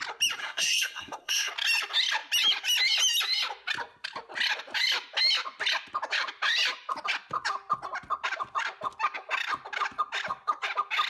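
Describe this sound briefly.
Chukar partridge calling, a continuous run of quick, repeated chuck notes.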